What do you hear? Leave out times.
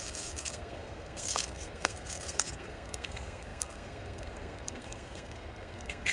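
Hand handling of camp cooking gear and seasoning containers: scattered rustling, scraping and light clicks.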